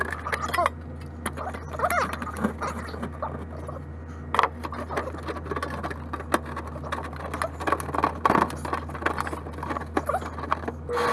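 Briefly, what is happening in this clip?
Galvanized sheet-metal duct pieces clattering, clicking and scraping against each other and the round vent collar as they are pushed together.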